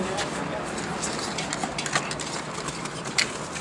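Scattered light knocks and clicks as plastic crates and a cardboard box are set into a car trunk, over faint background voices; the sharpest click comes about three and a half seconds in.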